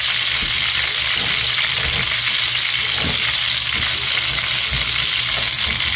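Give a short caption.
Chopped ginger and garlic sizzling steadily in hot oil in a steel pan, with a metal spatula scraping and stirring.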